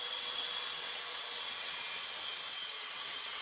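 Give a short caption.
DeWalt corded circular saw running and cutting through a wooden board, with a steady motor whine over the cutting noise.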